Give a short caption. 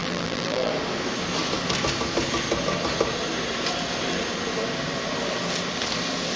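IKA MF 10 micro fine grinder running.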